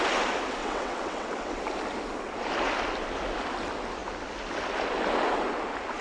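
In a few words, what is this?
sea waves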